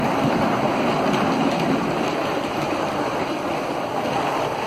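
OO gauge model train, a Class 70 diesel hauling coaches, running past on the layout: a steady rumble of wheels on the rails and the motor's whir. The sound swells a little about half a second in and eases slightly near the end as the coaches pass.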